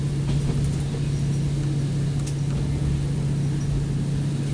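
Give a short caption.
Inside a KiHa 40 diesel railcar under way: a steady diesel engine hum with low running rumble from the wheels and track, and a few faint clicks.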